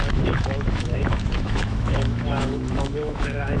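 Running footsteps on asphalt, then grass, with the camera jolting at each stride and a low rumble of handling and wind on the microphone.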